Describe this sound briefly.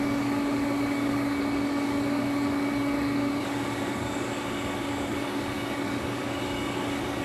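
TIG welding arc on steel, buzzing and hissing steadily.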